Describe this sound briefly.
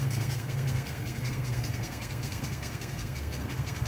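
Black felt-tip marker scratching on paper in many quick short strokes, colouring in a small area, over a low steady hum.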